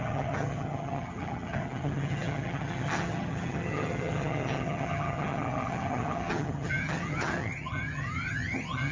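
Ghost train ride car rumbling and rattling along its track, with scattered clicks. About seven seconds in come two knocks, then a fast run of rising chirps, about two a second.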